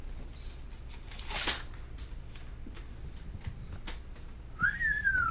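A person whistles one short note about four and a half seconds in, sliding up and then falling away over about a second. Before it, a brief rustle as a sheet of paper is handled.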